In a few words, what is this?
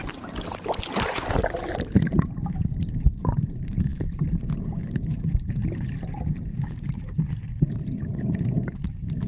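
water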